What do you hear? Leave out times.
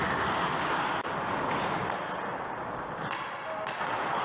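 Ice skate blades scraping and carving on rink ice.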